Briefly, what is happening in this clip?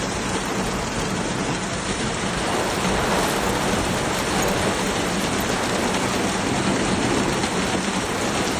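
Floodwater rushing along a flooded street, a steady, even rush of water.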